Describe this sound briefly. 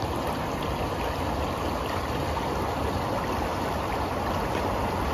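River water flowing steadily, a continuous even sound of the current.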